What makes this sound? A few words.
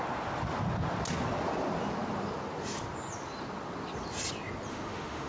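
clothing swish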